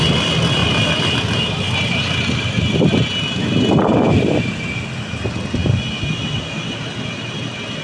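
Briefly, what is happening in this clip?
Vehicle horns held down in a continuous celebratory honking chorus over the engine rumble of a passing convoy of ATVs, motorbikes and cars.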